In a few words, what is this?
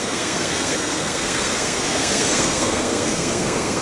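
ocean surf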